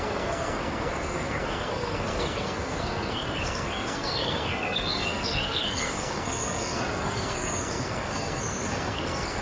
Rue Brûlée, Goussainville, France - Eglise de Goussainville, cloches-Covid19-YC
Au vieux village de Goussainville, pendant le Covid19 le trafic aerien presque a l arret, ambiance pres du cimetiere et cloches de l 'eglise. Une rare ambiance de Goussainville sans avion ..